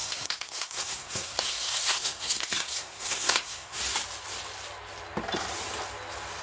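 Plastic bubble wrap crinkling and rustling as it is pulled off and crumpled from around a cardboard box. It settles to a few light handling clicks over the last couple of seconds.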